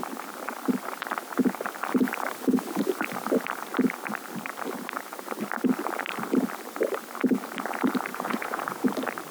Kanaleneiland Utrecht, The Netherlands - hydro + ambience
hydrophones & stereo microphone